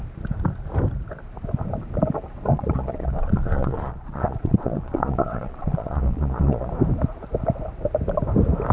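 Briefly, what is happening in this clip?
Muffled underwater noise picked up by a camera in a waterproof housing: water swishing and bubbling past it, with frequent knocks and bumps as the camera is moved around and handled.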